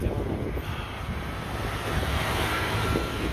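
A motor vehicle passing, its noise swelling and easing toward the end, over a low rumble of wind on the microphone.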